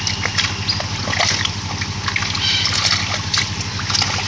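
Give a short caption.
Muddy water splashing and sloshing as hands and legs move through shallow mud.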